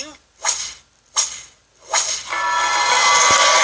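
Three sharp whip cracks about three-quarters of a second apart, the comic answer to whether child labour is used. From about halfway a loud, steady sustained sound with several held tones takes over.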